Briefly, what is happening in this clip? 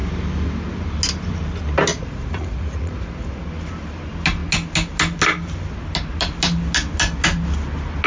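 Small steel pieces clicking and clinking against each other and a steel bench vise as a forge-welded tool-steel billet is worked out of its stainless steel pipe shell: a couple of single clicks.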